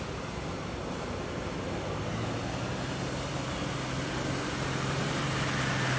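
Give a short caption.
A Toyota Land Cruiser HDJ80's straight-six turbodiesel pulls the truck through deep mud, with mud and water splashing under its 40-inch Super Swamper tyres.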